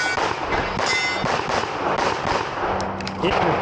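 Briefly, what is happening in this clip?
Glock 17 Gen 5 9mm pistol firing in quick strings with short pauses between them.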